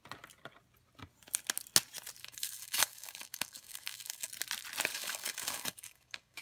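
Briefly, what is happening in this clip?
Plastic packaging of a toy blind-pack pumpkin being crinkled and torn open by hand.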